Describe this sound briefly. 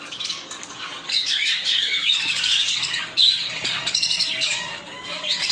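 A flock of budgerigars chattering and chirping together in a dense, continuous warble that swells and fades, with scattered short clicks through it.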